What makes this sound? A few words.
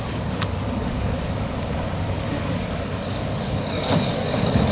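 car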